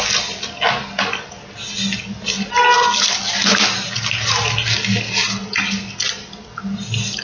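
A person chewing a mouthful of cheeseburger close to the microphone: irregular wet smacking and squishing mouth sounds.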